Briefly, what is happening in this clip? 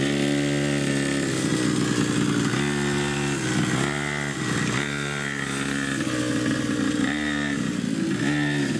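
Small two-stroke engine of a Nitro Cobra mini ATV running while ridden, its pitch dropping and rising again several times as the throttle is eased off and opened.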